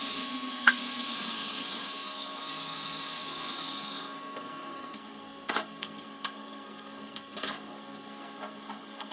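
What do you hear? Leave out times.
Clicks and taps of a suction-cup dent lifter being set and worked on an aluminium car bonnet.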